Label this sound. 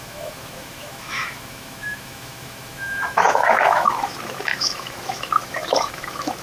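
dripping water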